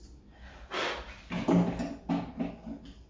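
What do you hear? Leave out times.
Poodle snorting and snuffling.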